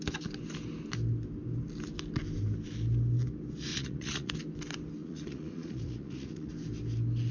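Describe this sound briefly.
Trading cards and plastic packaging being handled on a table: irregular crinkling and rustling, with louder spells and a few soft knocks, over a steady low hum.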